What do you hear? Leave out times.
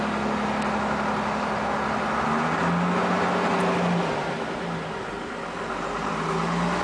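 A motor engine running steadily at an even, fairly high pitch.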